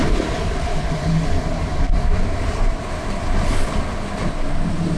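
Outboard motors of a center-console boat running steadily through rough water, under the rush of breaking waves and wind buffeting the microphone.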